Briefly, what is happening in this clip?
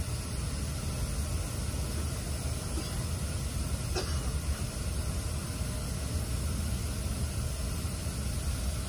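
Cabin noise inside a Scania OmniExpress coach cruising at highway speed: a steady low rumble of engine and road under the even hiss of the coach's loud air conditioning.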